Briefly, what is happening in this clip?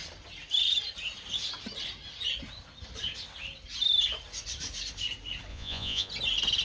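Small aviary birds chirping and chattering in a dense chorus of short, high calls.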